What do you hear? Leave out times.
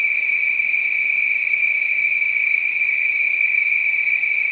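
Crickets chirping together in one steady, unbroken high-pitched trill.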